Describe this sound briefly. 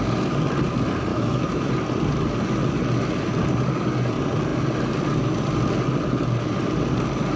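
Electric meat grinder with a spinning steel bowl running steadily, churning minced meat into a smooth paste.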